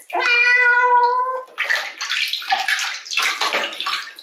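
Wet kitten giving one long, loud, steady meow of protest at being bathed, starting about half a second in. Water then splashes and sloshes in the sink as it is washed.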